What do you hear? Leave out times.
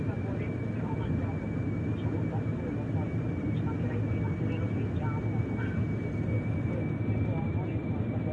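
Steady road and engine rumble of a moving vehicle, with a thin high whine held throughout.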